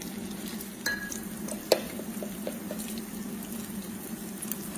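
Spoonfuls of zeppole dough frying in hot oil in a steel pan: a steady bubbling sizzle, with a few light clicks of a metal spoon against the pan about a half and one and a half seconds in.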